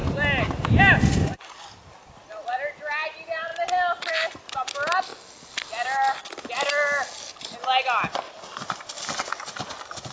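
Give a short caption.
Hoofbeats of a horse cantering on grass, with a raised voice calling out repeatedly over them.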